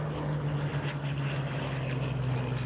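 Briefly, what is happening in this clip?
Hawker Hurricane's Rolls-Royce Merlin V12 engine running as the fighter makes a low pass, growing steadily louder as it approaches, its pitch falling slightly.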